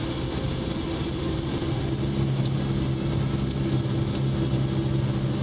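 Quad ATV engine running steadily, its note shifting slightly about two seconds in.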